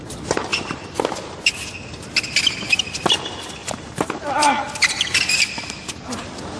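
Tennis rally on a hard court: a serve struck, then several sharp pops of racket strikes and ball bounces, about one every half second to second, with short shoe squeaks on the court surface. A brief voice-like sound comes about two thirds of the way in.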